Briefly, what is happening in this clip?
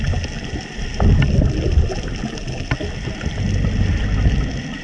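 Underwater ambience: irregular low rumbling surges of moving water, with a few faint clicks.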